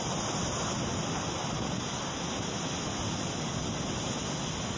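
Steady ocean surf washing on the beach, with wind rumbling on the microphone.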